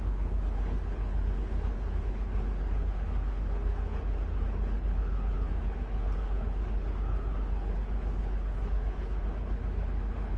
Vaise, Lyon 9e arrondissement .Un passage près d'une gare, une énorme ventilation, des bus...